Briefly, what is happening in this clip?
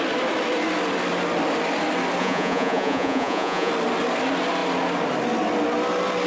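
Winged 410 sprint cars racing on a dirt oval, their engines running hard. The engine pitch rises and falls as the cars go round the track.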